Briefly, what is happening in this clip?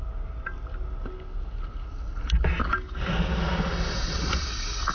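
Underwater sound from a scuba diver's camera.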